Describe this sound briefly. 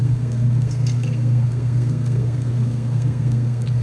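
A few faint, scattered ticks of small screws and a hand screwdriver working into a black plastic TurtleBot3 waffle plate, over a steady low hum.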